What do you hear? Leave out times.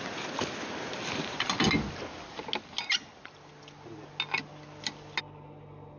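A few sharp clicks and knocks over faint background noise.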